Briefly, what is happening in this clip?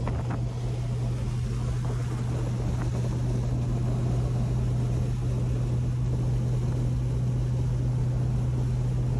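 1965 Pontiac GTO engine running at a steady low cruising speed while the car is driven, a constant low hum that holds one pitch, with road and wind noise over it.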